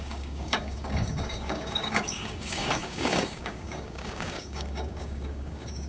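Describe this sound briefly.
Scattered light metallic clicks and clinks of bolts and a brake caliper bracket being fitted by hand to a car's front spindle.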